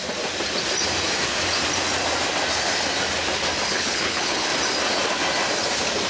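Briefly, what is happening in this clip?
Long freight train's covered hopper cars rolling past steadily, wheels clicking over the rail joints.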